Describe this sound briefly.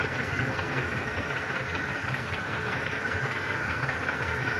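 Metal lathe running steadily with a shock absorber body turning in its chuck as it is machined open: a constant machine drone with a steady high whine over a rhythmic low beat from the drive.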